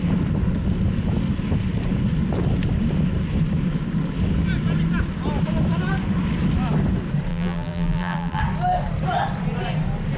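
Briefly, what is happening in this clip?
Wind buffeting the microphone and tyre rumble while riding a bicycle along a concrete road: a loud, steady low rumble.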